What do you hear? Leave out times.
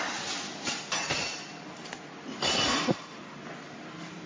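Spoons clinking against ceramic plates, many short sharp clinks scattered all through.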